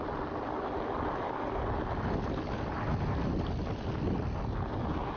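Wind buffeting the microphone over the steady rolling rumble of a fat bike's 4.8-inch knobby tyres on a dirt singletrack, heard as a continuous low rush.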